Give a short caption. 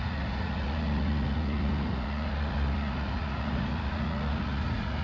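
John Deere 5045 tractor's three-cylinder diesel engine running steadily under load while pulling a 16-disc harrow.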